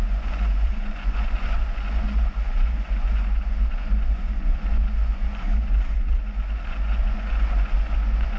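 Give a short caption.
Smart car driving steadily along a winding road. Heavy wind rumble on the microphone sits over the engine and tyre noise.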